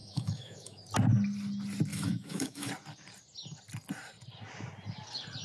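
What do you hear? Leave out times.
Knife chopping raw chicken on a wooden cutting board.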